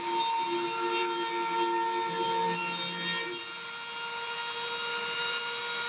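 Dremel rotary tool spinning at a steady high whine as its bit engraves a gear outline into fibreboard on a small CNC machine, with the machine's stepper motors humming at pitches that start, stop and shift as the axes move, mostly in the first half.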